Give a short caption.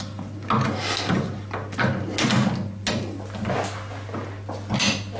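Metal clinks and sliding scrapes as a steel Morse taper sleeve is pushed into a lathe chuck and the jaws are brought in against it: a handful of separate knocks over a faint steady low hum.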